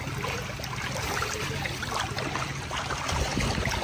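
Pool water splashing and trickling, with scattered small splashes over a steady low rumble.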